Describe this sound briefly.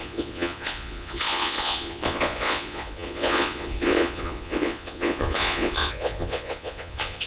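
Metal spoon and fork scraping and clinking against a plate in repeated clusters, with quieter gaps between them.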